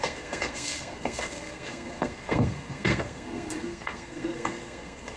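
Scattered light clicks and knocks of containers and utensils handled at a kitchen counter, with the sharpest knock about three seconds in.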